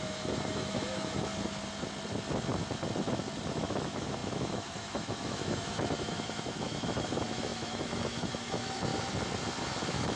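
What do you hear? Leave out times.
Motorcycle running at road speed.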